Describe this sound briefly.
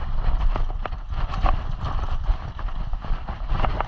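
Mountain bike rolling over a rough dirt trail: tyres crunching on dirt and gravel, with irregular rattles and knocks from the bike and handlebar mount over bumps and a constant low rumble from the ride's vibration.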